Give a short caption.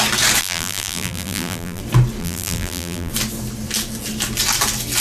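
Trading card pack wrappers being torn open and crinkled by hand, with the cards inside being handled, a run of short crinkling and rustling noises over a steady low hum. The wrappers tear apart easily.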